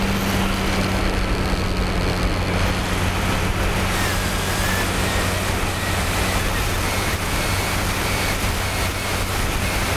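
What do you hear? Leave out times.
Radio-control model airplane's motor and propeller running steadily, heard loud and close from the camera mounted on the plane.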